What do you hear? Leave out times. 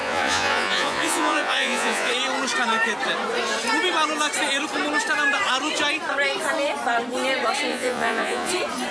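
A man speaking into an interviewer's microphone, with other people's voices chattering around him.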